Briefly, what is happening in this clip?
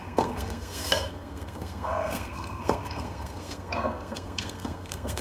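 Chopsticks clicking and scraping against a metal pot and small bowls as instant noodles are lifted out and eaten, with scattered eating noises over a low steady hum.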